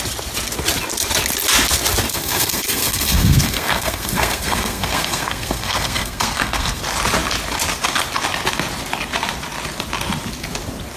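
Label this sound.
horse hooves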